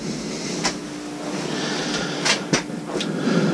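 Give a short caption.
Handling noise: a scatter of light knocks and clicks with rustling as things are picked up and moved around.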